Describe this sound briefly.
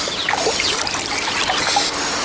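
Water sloshing and splashing as a person wades and sweeps his arms through waist-deep pool water, with many small plops and two brief louder surges of splashing.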